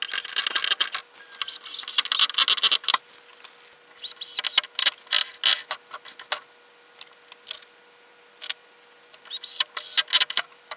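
Cordless drill boring into a wooden block, a scratchy cutting noise that comes in three runs with short pauses between.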